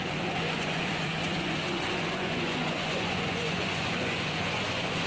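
Steady rushing of wind and water with a constant low hum underneath and faint voices in the background.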